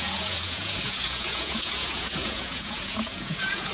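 Steady high-pitched outdoor hiss with scattered small clicks and a faint short chirp about three and a half seconds in.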